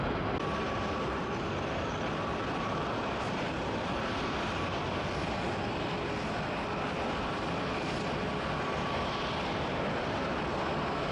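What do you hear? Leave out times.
Gulfstream G650ER business jet on its takeoff run, its twin Rolls-Royce BR725 turbofans at takeoff power.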